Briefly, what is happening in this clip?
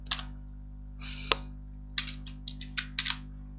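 Computer keyboard keystrokes: a dozen or so short, irregular clicks.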